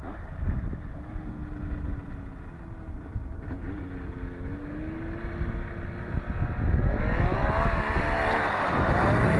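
Snowmobile engine approaching across the snow, its note slowly climbing as it accelerates, then growing much louder from about six and a half seconds in as the sled comes close and passes, its pitch wavering and dropping near the end. Wind rumbles on the microphone underneath.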